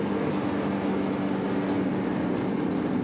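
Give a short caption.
Inside the cabin of a manual e92 BMW M3: its V8 engine running at speed under way, holding a fairly steady pitch, over tyre and road noise.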